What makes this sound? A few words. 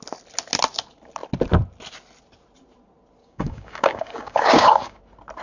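card pack wrapper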